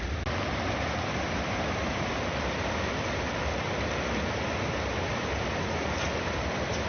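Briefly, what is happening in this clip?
Steady rush of flowing river water.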